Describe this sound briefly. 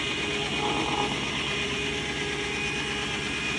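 Belsaw circular sawmill blade ripping a 2x12 board from a pine cant: a steady sawing hiss and whine.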